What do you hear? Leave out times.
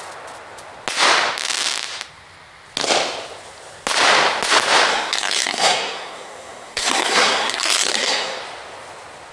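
Consumer fireworks going off in quick salvos.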